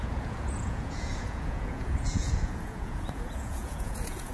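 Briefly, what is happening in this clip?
Small songbirds chirping in short high calls.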